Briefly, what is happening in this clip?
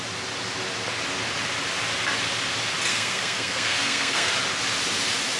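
Scallops and vegetables sizzling on a hot flat steel griddle.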